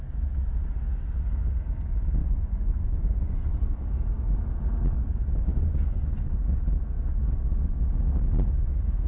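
A car driving along a road, heard from inside the cabin: a loud, steady low rumble of road and engine noise.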